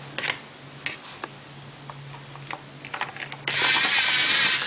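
A few light plastic clicks, then about three and a half seconds in a Lego Mindstorms NXT servo motor whirs for about a second, turning the rubber wheel that draws the card into the Lego ATM.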